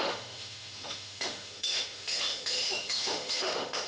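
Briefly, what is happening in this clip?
Flat metal spatula scraping and stirring sliced onions around a metal kadhai.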